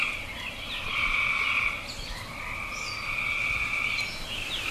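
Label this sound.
frog, waterfall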